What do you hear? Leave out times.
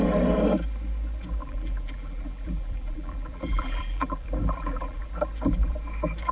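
Water sloshing and lapping against a fishing kayak's hull under a steady low rumble.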